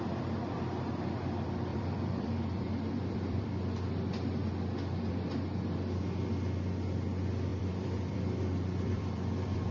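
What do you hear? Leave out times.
Shin Nong rice mill machine running while milling rice: a loud, steady machine noise with a strong low drone from its 3.3 hp single-phase electric motor and milling drums.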